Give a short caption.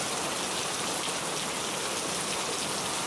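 Steady rain falling: an even hiss of rain with a few sharper drops now and then.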